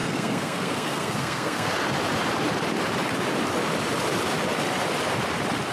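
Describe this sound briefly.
Wind buffeting the microphone over the wash of sea waves.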